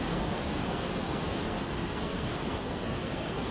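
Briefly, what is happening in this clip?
Ocean surf washing steadily onto a beach, with wind on the microphone.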